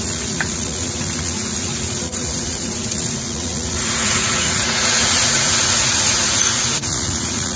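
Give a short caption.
Shredded cabbage, carrots, green beans and pork sizzling in a nonstick wok as a wooden spatula stirs them, with occasional sharp clicks of the spatula against the pan.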